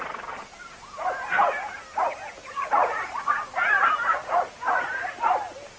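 Short, repeated animal calls coming at an uneven pace throughout, some high and wavering.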